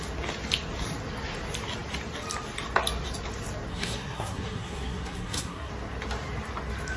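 Eating sounds: fingers mixing and squishing rice and curry on plastic plates, with chewing and mouth noises, heard as many small, scattered clicks and smacks.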